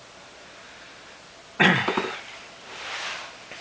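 A man coughs once, sudden and loud, close to the microphone about two seconds in, followed by a softer hiss about a second later.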